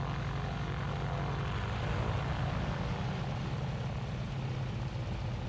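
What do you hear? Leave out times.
Propeller aircraft engine running: a steady, loud, low drone with a rough noisy edge.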